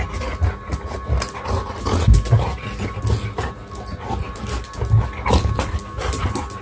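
Dog panting during rough play between a German Shepherd and a Labrador Retriever, with scuffling sounds and a loud bump about two and a half seconds in.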